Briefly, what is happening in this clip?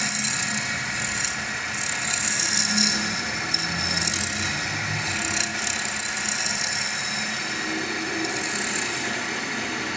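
A hand-held turning tool cutting a spinning wooden chair-leg blank on a wood lathe: a scraping rush of shavings peeling off in long passes with short breaks.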